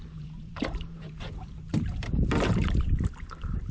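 A hooked crappie splashing at the water's surface beside the boat as it is grabbed by hand, a handful of short, sharp splashes and knocks, the loudest about two seconds in. A faint steady low hum runs underneath.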